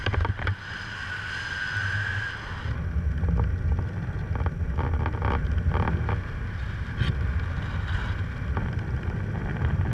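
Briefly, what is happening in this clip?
Wind buffeting the camera microphone under an open parachute canopy during the descent, a steady low rumbling roar.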